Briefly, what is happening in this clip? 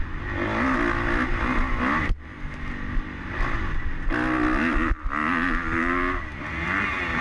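Kawasaki KX 250 motocross bike's engine heard from an onboard camera, its revs climbing and dropping over and over as the rider throttles through the track. Wind rumbles on the microphone, with a few sharp knocks.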